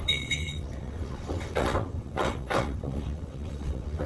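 A metal spoon clinking and scraping in a bowl of oatmeal as a spoonful is scooped: a short high ringing clink about a third of a second in, then a few soft scrapes.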